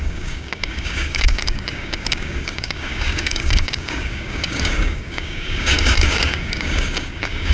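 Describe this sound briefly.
Snowboard sliding and carving on packed snow, its edge scraping in repeated swells, with wind rumbling on the body-mounted camera's microphone.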